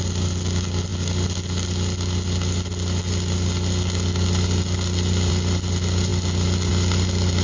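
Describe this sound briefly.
A diesel engine welder runs with a steady low hum.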